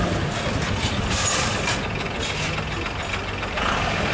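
A vehicle engine running steadily, with a short hiss about one and a half seconds in.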